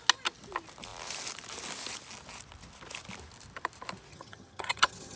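Scattered sharp clicks and rustling as hands handle a Stihl chainsaw's bar and chain on a bed of dry leaves. The engine is not running.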